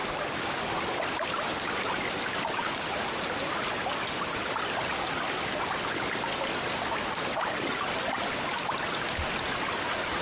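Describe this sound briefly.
Shallow creek flowing steadily, a faint even rush of water with many small scattered drips and splashes.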